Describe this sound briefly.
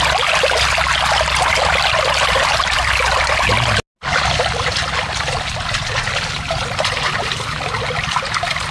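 Shallow water trickling and flowing steadily in a paddy-field ditch.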